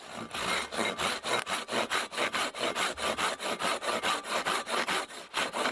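Silky Bigboy 2000 folding hand saw cutting through a small log in quick, even back-and-forth strokes, with a brief pause near the end. The saw cuts mainly on the pull stroke.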